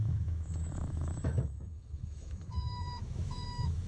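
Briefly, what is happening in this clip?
Rear-loader garbage truck's engine running with a steady low rumble.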